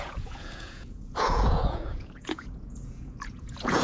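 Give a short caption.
A man gasping and blowing out hard breaths in freezing air as he gets into a hot tub.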